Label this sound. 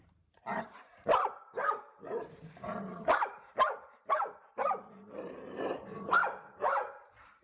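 dog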